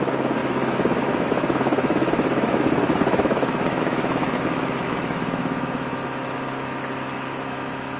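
HH-60G Pave Hawk helicopter flying past low with its twin turboshaft engines whining steadily over a fast beat from the main rotor. It is loudest about two and a half seconds in, then fades as it moves away and falls off sharply near the end.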